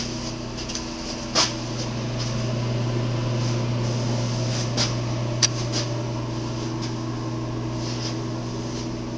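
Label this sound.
ventilation fan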